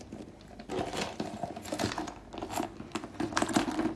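Irregular rustling and crinkling with many light clicks as a handbag is handled.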